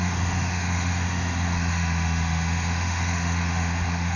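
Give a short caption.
Kubota DC70 rice combine harvester's diesel engine running steadily as the machine cuts and threshes rice, a constant low hum with its mechanical whir; it grows a little fainter as the harvester moves away.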